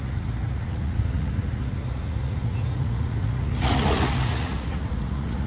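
A cast net landing flat on the water about four seconds in: a short spatter of splashing as its weighted rim hits the surface all at once, over a steady low rumble.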